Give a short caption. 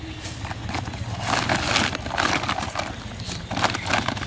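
Plastic bags and a woven sack being handled: irregular crinkling and rustling with light knocks, over a steady low background rumble.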